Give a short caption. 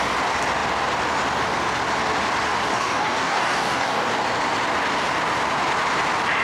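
Steady noise of heavy freeway traffic, trucks and cars passing.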